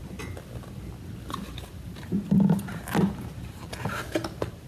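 Hardcover picture book being handled and its pages turned, with small paper clicks and two soft knocks a little past halfway through.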